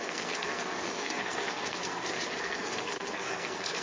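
Vegetable curry simmering in a pan: a steady bubbling with many small pops as the gravy heats up toward the boil.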